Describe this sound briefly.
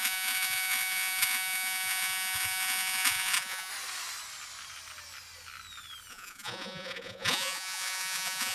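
Corded electric drill boring a hole, run in bursts on the trigger.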